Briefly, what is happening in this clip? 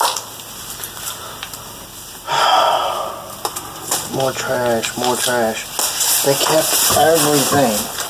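Gloved hands handling a bunch of plastic cards.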